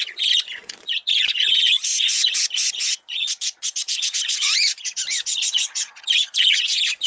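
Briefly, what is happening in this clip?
Budgerigar chattering and warbling without a break, a busy stream of chirps with squawks mixed in and only short pauses.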